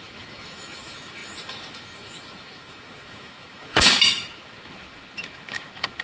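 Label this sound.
air rifle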